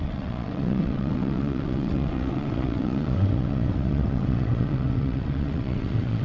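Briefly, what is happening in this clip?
Street traffic noise: a steady low rumble of vehicles running.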